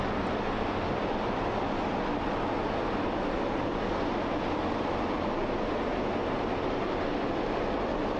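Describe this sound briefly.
RS-25 liquid-hydrogen/liquid-oxygen rocket engine firing on a test stand, a steady, unbroken roar at constant thrust.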